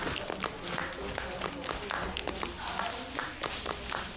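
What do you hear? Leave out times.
Irregular clicks, knocks and rustles of things being handled.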